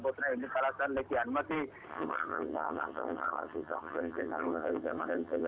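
Speech only: a reporter talking in Telugu over a telephone line, the voice thin with its top end cut off.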